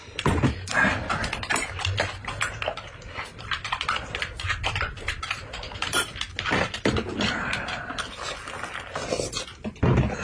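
Spoons and utensils clinking and knocking against glass mugs and dishes, with pouring and sipping of a drink from a spoon.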